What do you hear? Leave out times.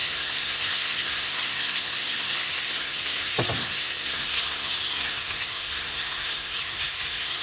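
Diced pork belly sizzling steadily in fat in a nonstick frying pan as a dark sauce is poured over it and the pieces are stirred with a wooden spatula.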